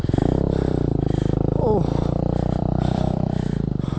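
Motorcycle engine revving hard under load as the bike is worked over rocky off-road ground where it had got stuck. The revs fall away near the end.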